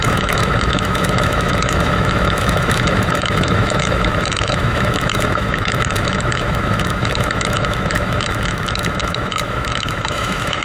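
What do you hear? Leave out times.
Motorcycle running steadily along a wet road, with engine and tyre noise and a steady high hum.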